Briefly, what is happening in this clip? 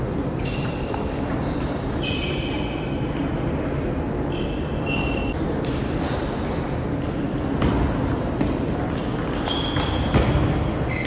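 Table tennis rallies: the ball clicks sharply off the bats and the table in quick exchanges, with short high squeaks scattered through them, over the hum of a large sports hall.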